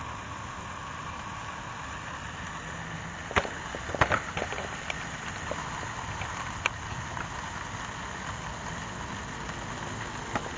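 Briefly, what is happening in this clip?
Wood gas stove burning under a wide pan of heating water.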